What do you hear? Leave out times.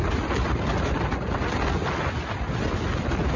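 Storm-force wind buffeting the microphone in irregular gusts, over the steady rushing noise of heavy surf breaking on rocks.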